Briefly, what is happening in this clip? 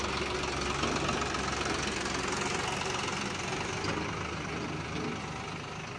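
Eicher 650 tractor's diesel engine running as it hauls a loaded trolley over rough dirt.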